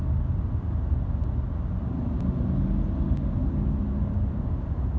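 Steady low rumble of a car's engine and tyres on the road, heard from inside the cabin while moving slowly in heavy freeway traffic. A few faint clicks sit over it.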